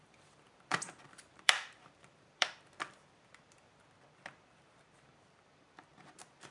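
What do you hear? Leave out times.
Plastic back cover of a Samsung Galaxy Tab 3 being pried off with a pry tool: sharp plastic clicks at irregular intervals, some in quick pairs, as the retaining clips snap free.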